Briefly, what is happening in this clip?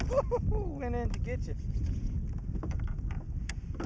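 Wind buffeting the action-camera microphone: a loud, uneven low rumble throughout.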